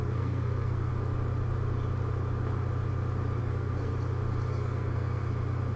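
A steady low hum with a faint hiss over it and a thin, high steady tone, unchanging throughout: the background noise of the recording between narrated lines.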